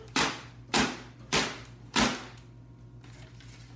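Four sharp hits about half a second apart, a fist punching through the paper sheet stretched over a punch box, each hit followed by a brief papery rustle.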